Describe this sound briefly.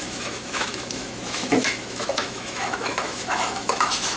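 Metal spoon stirring a liquid gelatin mixture in a glass bowl.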